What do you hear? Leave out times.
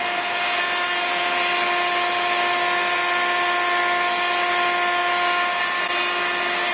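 Table-mounted router with a flush-trim bit running at full speed together with its dust-extraction vacuum, while a timber cap-rail blank is fed past the bit to trim it to its template. A loud, steady whine that holds its pitch throughout.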